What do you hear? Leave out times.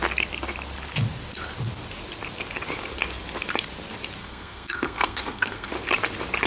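Close-miked chewing of soft creamy champignon mushrooms, with many irregular wet mouth clicks and a few sharper clicks.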